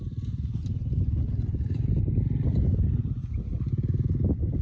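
A vehicle engine running steadily at a low, even throb, with a single knock about four seconds in.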